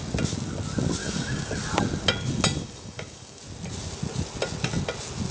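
Wooden spatula stirring and scraping a coarse coconut-spice paste around a metal pan, with hot oil sizzling under it: the paste being sautéed after the mustard-seed tempering.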